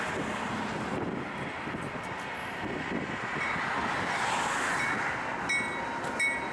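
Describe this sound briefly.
Freight trains rolling past close by: a steady rumble of steel wheels on rail with clickety-clack over the joints.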